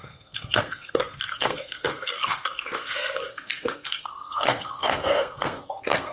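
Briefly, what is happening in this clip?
Raw cucumber being bitten and chewed.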